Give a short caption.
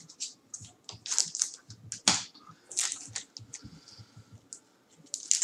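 Irregular clicks and rustles of plastic trading-card holders and a cloth drawstring bag being handled.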